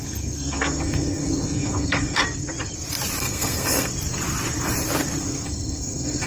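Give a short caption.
Insects chirping steadily in grass.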